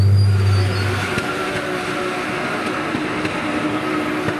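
Porsche 911 GT3 Cup cars with 4.0-litre flat-six engines. For about the first second, several cars rumble low at slow running pace. About a second in, the sound changes to the cars running at speed on track, with a steadier, higher engine note.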